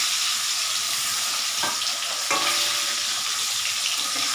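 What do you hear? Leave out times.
Boiled potatoes sizzling as they shallow-fry in hot oil in a kadai. A few light knocks come as they are turned in the pan.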